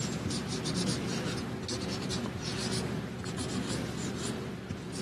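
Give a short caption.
Marker pen writing on a sheet of paper: quick runs of short strokes with brief gaps between characters, over a faint steady low hum.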